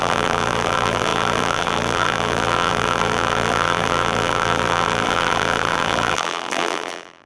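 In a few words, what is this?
lawn mower engine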